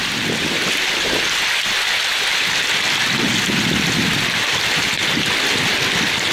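Steady rush of river water flowing over rocks, with a few low rumbles around four seconds in and a single sharp click a little after five seconds.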